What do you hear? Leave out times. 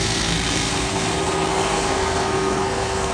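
Microlight aircraft propeller engines running, one after another.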